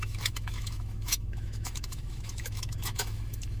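Aluminium foil wrapper crinkling in irregular small crackles as it is unfolded from around soft tacos, over a steady low hum.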